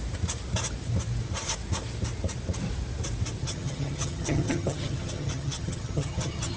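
Felt-tip marker writing on paper: faint, quick scratching strokes, many short ones in a row, as small letters and bond lines are drawn.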